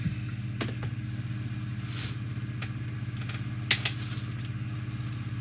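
A steady low electrical hum, with a few scattered clicks and rustles of a plastic parts pack and small model parts being handled.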